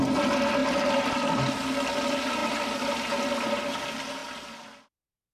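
Rushing, gurgling water noise that fades out over about five seconds and then cuts off to silence.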